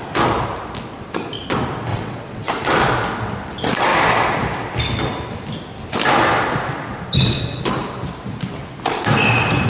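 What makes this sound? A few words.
squash ball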